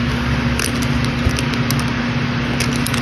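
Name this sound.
jewelry handling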